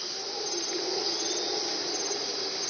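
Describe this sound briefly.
Cricket and insect chorus fading in.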